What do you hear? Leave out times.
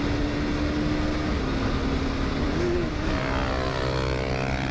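Honda CB300F motorcycle engine running hard at high revs during a roll-on race, under heavy wind rush on the helmet-camera microphone.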